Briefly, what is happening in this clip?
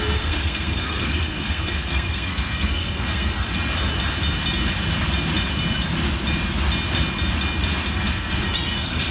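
Freight train of covered hopper cars rolling steadily past at a grade crossing: a continuous rumble and rattle of steel wheels on the rails, unchanging throughout.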